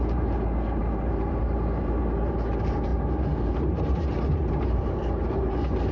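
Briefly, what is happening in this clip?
A 5-ton Sunward mini excavator's diesel engine running steadily under load, heard from inside the cab, as the boom and bucket dig.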